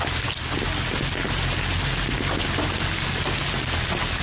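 Soft, steady rain falling, with scattered single drops ticking through it.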